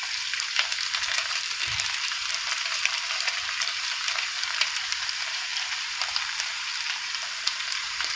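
Marinated, flour-coated chicken pieces frying in hot sunflower oil: a steady sizzle with many small crackles and pops.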